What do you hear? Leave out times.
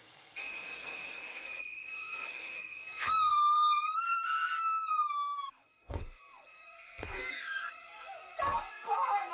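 Shower spray running steadily onto tile.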